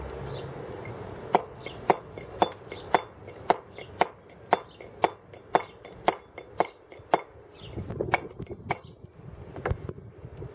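A round wooden carver's mallet drives a steel chisel into a block of white stone, roughing out the basic profile. About a dozen even, clinking blows come about two a second, then a few lighter irregular knocks and a last knock near the end.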